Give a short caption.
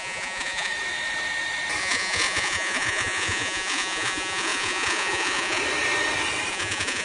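Small handheld electric hair dryer running continuously.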